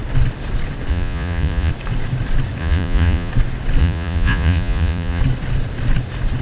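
A runner's footfalls on tarmac, picked up through a body-worn camera as a steady run of dull thumps about three a second, with wind rumbling on the microphone.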